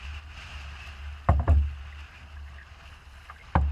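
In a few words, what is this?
canoe hull slap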